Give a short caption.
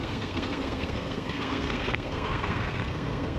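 Steady wind noise buffeting the microphone, with a low rumble, as from a mountain bike ridden at speed.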